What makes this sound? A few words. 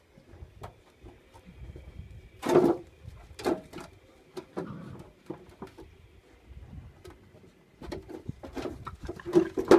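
puppy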